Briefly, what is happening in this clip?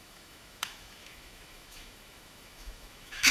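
Handling noise from the camera being picked up and repositioned.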